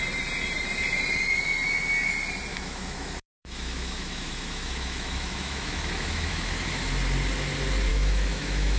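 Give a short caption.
Abellio regional multiple-unit train rolling into the station.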